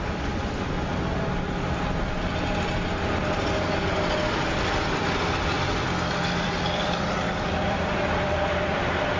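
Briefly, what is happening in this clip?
A convoy of New Holland combine harvesters driving along a road, their diesel engines running steadily under a haze of mechanical and tyre noise.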